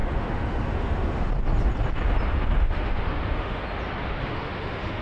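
Loud jet noise from a Boeing 747-400F freighter's four turbofan engines at takeoff thrust as it climbs away after departure, a steady low rumble that swells about two seconds in and then eases off.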